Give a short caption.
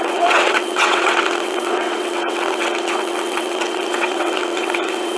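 Clear plastic packaging bag crinkling as it is handled and pulled open.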